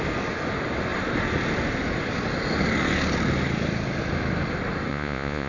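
Motorcycle engine running steadily at cruising speed, mixed with heavy wind rush over the microphone.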